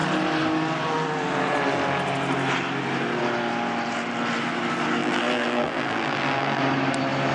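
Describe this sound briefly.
Several GT4 race car engines running hard together as a pack of cars drives through a corner and accelerates away, their pitches overlapping and shifting.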